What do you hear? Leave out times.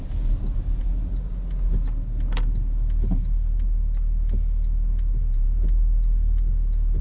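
Road noise inside a car driving on a rain-soaked road: a steady low rumble of engine and wet tyres, with scattered short clicks from rain and the windscreen wipers.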